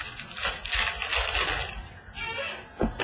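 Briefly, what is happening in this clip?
Trading cards being handled and flipped through by hand on a wooden table: quick rustling and flicking of card stock with irregular sharp clicks as cards are laid down.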